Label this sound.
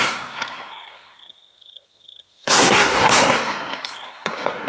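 firework cake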